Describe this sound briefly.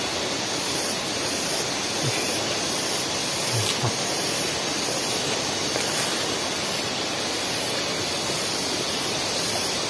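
Steady outdoor background hiss with a faint high steady tone above it, broken by a few faint soft knocks.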